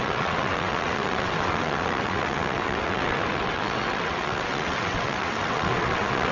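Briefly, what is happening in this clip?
Ocean surf on a sandy beach.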